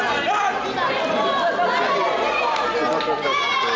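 Many children's voices chattering and calling out at once, several overlapping high-pitched shouts.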